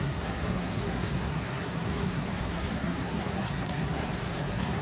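Fine-tooth comb scratching along the scalp through a parted section of hair, lifting dandruff flakes: short, crisp scratches, once early and then several in quick succession in the second half.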